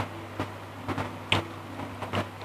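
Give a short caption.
Close-up mouth sounds of eating fried fish and rice by hand.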